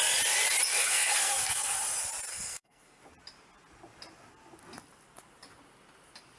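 Electric hand drill boring a dowel hole down into the edge of a wooden hull plank, running steadily with a high whine and easing off slightly before it stops abruptly about two seconds in. After that there are only faint light knocks and ticks.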